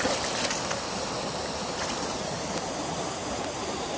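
Steady rush of river water at the shoreline, with a few light splashes in the first second as a walleye is lowered by hand into the shallow water.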